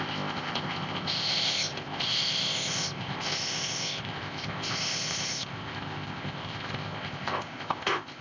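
Metal lathe running steadily while a flat hand file is stroked against the spinning steam-engine cylinder head, giving four or five rasping strokes in the middle to deburr its edge. A few sharp knocks come near the end.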